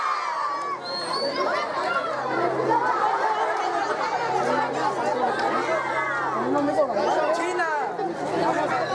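A crowd of teenagers chattering as they walk, many voices talking over one another at once.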